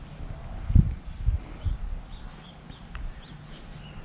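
Three dull thumps about half a second apart, followed by a string of faint, short, high bird chirps.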